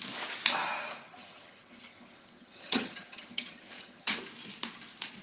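Wood fire crackling in a small wood stove, with irregular sharp pops and snaps over a faint hiss, the fire now burning well.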